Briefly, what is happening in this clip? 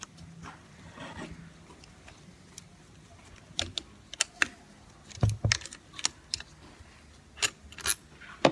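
Irregular small clicks and taps of a screwdriver and metal-on-metal handling as T40 Torx screws are worked out of the rear housing of an Eaton Model 7 hydrostatic transmission.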